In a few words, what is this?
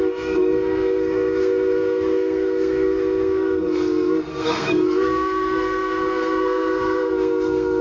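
train whistle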